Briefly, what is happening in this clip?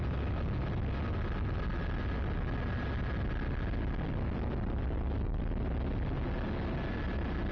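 Helicopter cabin noise, very loud and steady: the rotor and turbine engine drone with a heavy low rumble and a steady high whine over it. The recording is loud and harsh.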